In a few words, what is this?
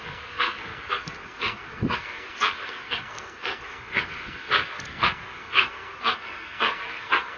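steam locomotive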